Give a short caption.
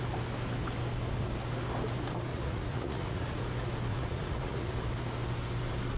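Boat motor running with a steady low hum under wind and water noise, with a few faint knocks on the boat.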